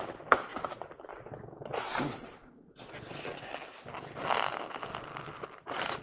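Rustling and scraping of packaging being handled, with a few sharp clicks, as a model train caboose is unwrapped from its box.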